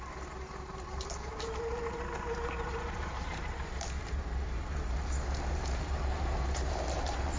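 Magic Mobility Frontier V4 off-road power chair driving, its 800-watt rear drive motors whining as it pulls up onto concrete and crosses the lot, over a steady low rumble with scattered small ticks.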